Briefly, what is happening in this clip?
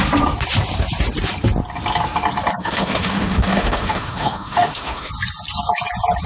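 Kitchen faucet running into a stainless steel sink, the stream splashing over hands and a trout fillet as it is rinsed.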